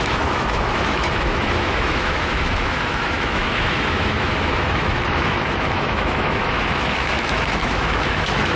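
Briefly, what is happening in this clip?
Steady rain falling, an even hiss of rainfall with scattered sharp ticks of individual drops striking surfaces.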